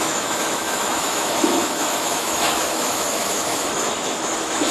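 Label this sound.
golf shots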